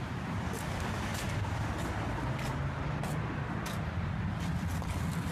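Footsteps on concrete pavement at a walking pace, about one and a half steps a second, over a steady low rumble.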